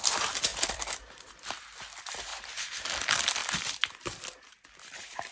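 Plastic wrapping crinkling and rustling as a rolled diamond-painting canvas is unwrapped and unrolled by hand, with a short lull near the end.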